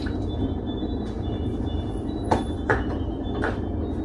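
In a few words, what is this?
room tone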